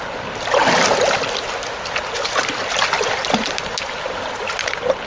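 Boots wading through a shallow river: water sloshing around the legs, with a scatter of small splashes over the steady sound of the current.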